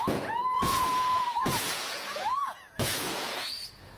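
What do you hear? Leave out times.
A firework barrage firing shot after shot with sharp bangs.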